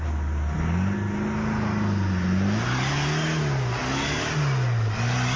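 Land Rover Discovery's engine revving up and down several times as it drives through deep mud and water, with a loud hiss in surges from the tyres churning and spraying mud.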